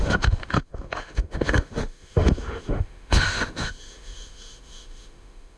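Knocks, scrapes and rubbing from a hand handling a boat-mounted action camera, a quick irregular run of sharp thumps that dies down about three and a half seconds in.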